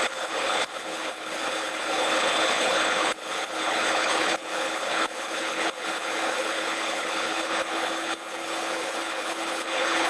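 Compressed-air spray gun hissing steadily as it sprays a 2K polyurethane topcoat onto a cabinet door panel, with short breaks where the trigger is released between passes.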